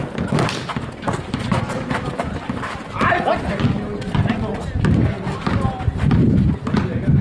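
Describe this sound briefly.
Pickup basketball on an outdoor paved court: running footsteps and sneaker scuffs on the paving, with a basketball bouncing, as a scatter of short knocks among players' voices.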